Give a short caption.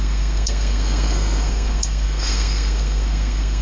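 Computer mouse clicking.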